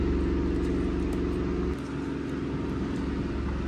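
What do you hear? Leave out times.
A steady low hum with a fixed pitch runs underneath.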